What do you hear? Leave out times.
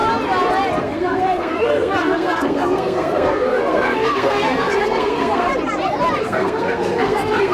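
Schoolchildren's voices.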